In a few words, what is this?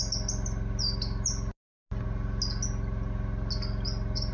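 electric motor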